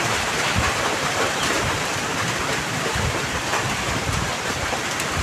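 Steady hiss of light rain falling outdoors, with a few soft low knocks from a ladle stirring rice porridge in a metal wok.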